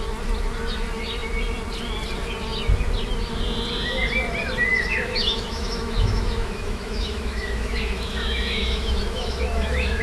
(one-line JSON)
{"title": "Yzeure, Rue des Trois Pressoirs, Bees and birds", "date": "2011-05-21 13:44:00", "description": "France, Auvergne, Yzeure, Bees, birds, binaural", "latitude": "46.56", "longitude": "3.35", "altitude": "241", "timezone": "Europe/Paris"}